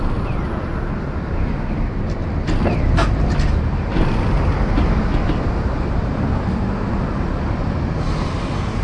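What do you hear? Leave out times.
Street traffic heard from a moving bicycle: a steady low rumble, with a few sharp clicks and some short higher hisses.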